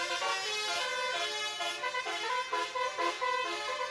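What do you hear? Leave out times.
A tour bus's basuri telolet horn playing a quick tune: a run of short horn notes stepping up and down in pitch.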